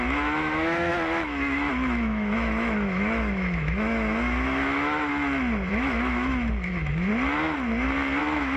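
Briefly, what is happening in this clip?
Formula SAE race car's engine, recorded onboard, revving up and down over and over as the car accelerates and slows through a tight cone course.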